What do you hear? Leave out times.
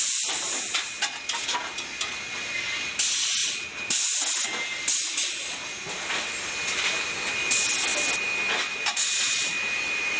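Cameron Quick Rip rip-saw system running: a steady hissing machine noise with a thin high whine.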